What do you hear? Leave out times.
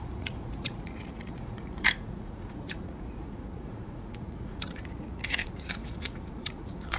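Close-up eating of boiled ba khía (small marsh crabs): chewing and biting on the crab legs, with sharp cracks of shell scattered throughout.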